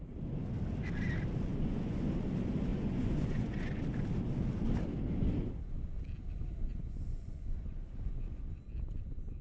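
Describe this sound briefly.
Wind rushing over and buffeting the microphone of a selfie-stick action camera during a tandem paraglider flight, a steady low rumble.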